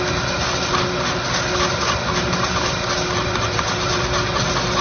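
Small stiff-bristled plastic brush scrubbing a tiny phone side-button switch held in tweezers, a quick irregular run of faint, dry bristle scratches.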